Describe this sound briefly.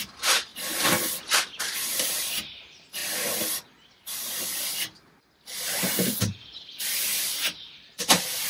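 A cloth wiping wood stain onto a veneered wood panel.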